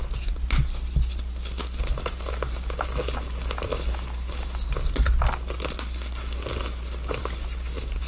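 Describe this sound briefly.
Hands crushing and crumbling soft blocks of dyed gym chalk: dry crunching and crackling with scattered sharp cracks.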